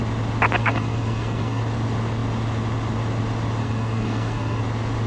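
Zenith STOL CH 701's 100-hp Rotax 912ULS engine and propeller at cruise power, a steady drone mixed with wind noise, with three short clicks about a second in.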